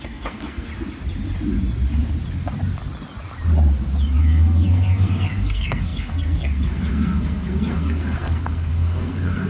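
Birds chirping: many short, downward-sliding chirps throughout. A low rumble sets in underneath about three and a half seconds in.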